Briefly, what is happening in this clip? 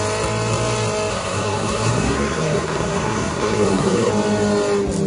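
Off-road vehicle engine revving hard under load while stuck on slippery forest ground. The revs are held high.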